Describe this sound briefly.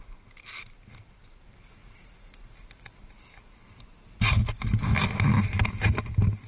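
Thumps and rough noise on a helmet-camera microphone as a BASE jumper touches down on grass.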